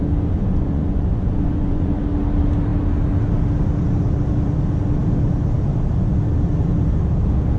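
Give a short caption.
Scania R450 truck on the move: a steady, loud engine and road rumble.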